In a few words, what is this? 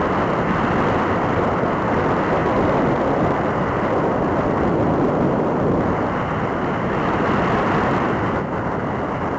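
wind noise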